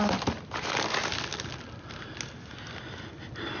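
Plastic bubble mailer crinkling as it is slit open with a knife and handled. The crinkling is densest in the first second or so, then thins to faint rustles.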